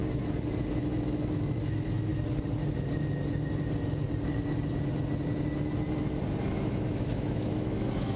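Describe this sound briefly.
Dirt-track sportsman modified race car's V8 engine at race pace, heard loud from on board.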